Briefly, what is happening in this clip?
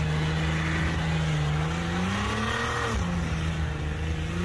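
Jeep Wrangler engine held at high revs while its tires spin through deep snow.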